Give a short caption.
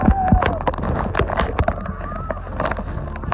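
Wind-blown water spray from the reverse waterfall striking the camera in a rapid, irregular patter of sharp taps, over a low rumble of wind on the microphone. A few short whooping shouts from the people can be heard.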